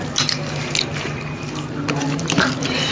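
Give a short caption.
Close-up mouth sounds of two people eating rice and fish curry with their hands: chewing and smacking, broken by scattered sharp clicks.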